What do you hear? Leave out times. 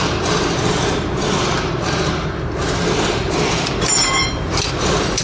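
Hand tools clinking on a shock absorber as locking pliers and a wrench work its rod nut: scattered metallic clicks.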